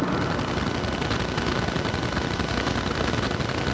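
Steady low rumbling background noise, with a brief soft knock just after the start.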